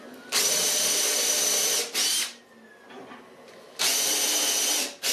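Power drill spinning a 5/8-inch Forstner bit, counterboring shallow rivet-head recesses in UHMW plastic sheet: two steady runs of a second or so each, each followed by a short extra blip of the trigger.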